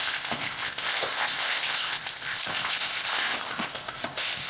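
Crinkling of shiny plastic snack wrappers as packets are handled and rummaged through in a cardboard box, in irregular rustles with a couple of louder crinkles past the halfway point.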